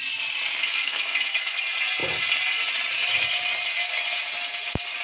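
Groundnut oil hissing steadily in a steel kadai on the stove as it heats for tempering. A low thud comes about one and a half seconds in and a sharp click near the end.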